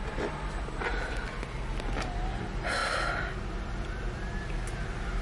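Steady low rumble of a car, with a few faint clicks and a short hiss about two and a half seconds in.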